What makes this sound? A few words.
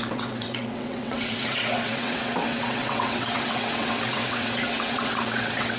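liquid pouring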